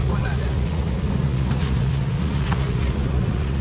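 Busy outdoor market background: a steady low rumble with faint crowd voices and a few light clicks.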